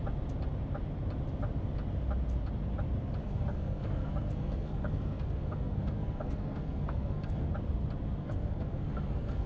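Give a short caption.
Inside a DAF XF 530 truck cab: the diesel engine runs steadily on a mountain descent.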